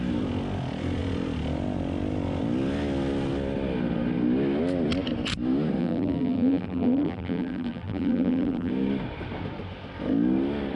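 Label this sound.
dirt bike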